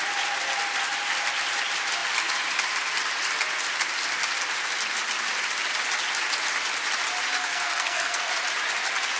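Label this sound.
applause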